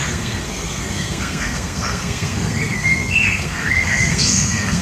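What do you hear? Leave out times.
Common nightingale singing, a continuous run of varied phrases.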